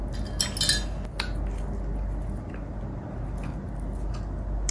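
Eating utensils clinking and scraping against a plate: a few short clinks in the first second and a half and another near the end, over a steady low hum.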